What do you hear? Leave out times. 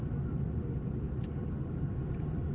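Steady cabin noise of an Airbus A330-300 in flight on approach: a low, even rumble of engines and airflow with a faint higher hum, heard from inside the cabin beside the wing.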